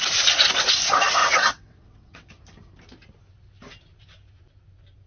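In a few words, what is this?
spray can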